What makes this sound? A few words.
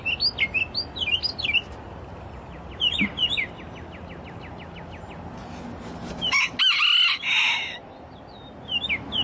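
rooster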